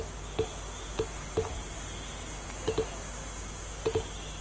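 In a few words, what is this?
computer mouse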